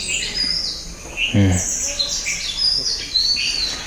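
Birds chirping, a steady string of short high calls and whistles, with one brief human vocal sound about one and a half seconds in.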